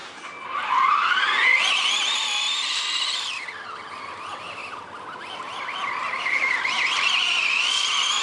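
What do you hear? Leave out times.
Electric radio-controlled truck's motor and drivetrain whining, rising and falling in pitch over and over as it speeds up and slows down, dropping off sharply several times.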